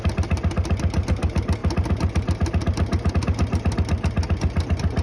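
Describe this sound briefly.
Field Marshall Series 3A tractor's single-cylinder two-stroke diesel engine running under load with a rapid, regular thumping exhaust beat as it drags a log across dirt.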